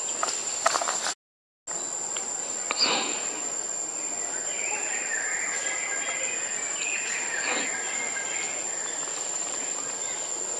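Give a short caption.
A steady, high-pitched insect drone that holds one unbroken tone.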